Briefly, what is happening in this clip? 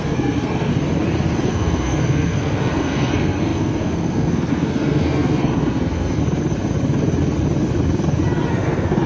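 Mi-17 twin-turbine military helicopter hovering, its rotor and engines making a loud, steady, fluttering noise.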